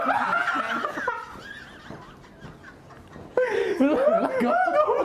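Two men laughing out loud: a burst of laughter in the first second or so, a quieter lull, then laughing hard again from about three and a half seconds in.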